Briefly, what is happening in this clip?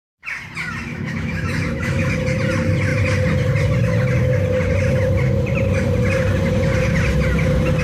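A flock of birds squawking and calling, crow-like, over a steady low drone.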